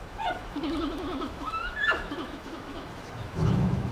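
Giant panda calling in the breeding season: a quavering bleat, then a few short chirps, and a lower, louder bleat near the end.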